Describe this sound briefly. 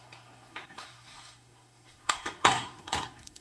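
Plates clinking as they are taken from a kitchen cupboard and set down on the counter.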